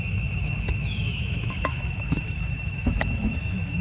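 Insects in the forest trilling in one steady high-pitched drone, with a few small sharp clicks and rustles in the leaf litter close by.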